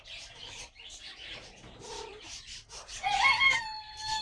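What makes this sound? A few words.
rooster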